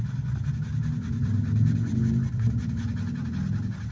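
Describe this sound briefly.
Paper and cash being handled.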